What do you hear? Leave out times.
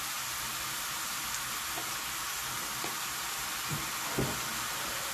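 Chopped bell pepper frying in oil in a stainless steel skillet under a block of raw ground beef: a steady sizzle.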